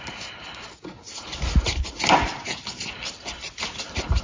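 T15 Torx screwdriver turning a screw through a steel fender washer into the cowl cover's mount: small clicks and light scraping of bit, washer and plastic, with one sharper click about two seconds in.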